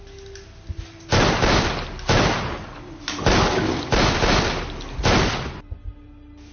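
A string of gunshots, several loud shots fired in quick, uneven succession for about four and a half seconds, each with a short ringing tail.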